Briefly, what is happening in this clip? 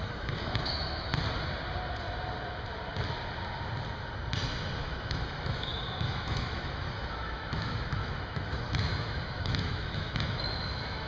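Basketballs bouncing on a hardwood gym floor during a shooting drill, irregular thuds throughout, with occasional short high sneaker squeaks.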